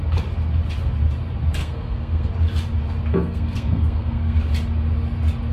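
Steady low room hum with faint scattered clicks. About three seconds in, a short falling tone settles into a steady higher hum.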